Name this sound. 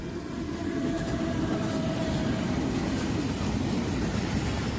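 freight train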